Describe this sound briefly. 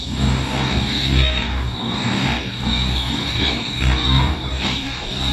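Radio-controlled model helicopter in flight: a steady high-pitched whine over a low rotor thrum, with several whooshing swells as it maneuvers.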